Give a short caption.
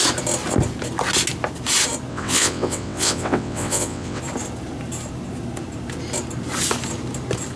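Leather lace being pulled through the lacing holes of a baseball glove's trap-eze web.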